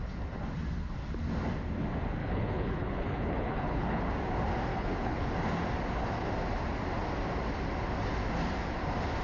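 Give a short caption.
Keio Sagamihara Line electric train running between stations: a steady rumble of wheels on rail with scattered short clicks.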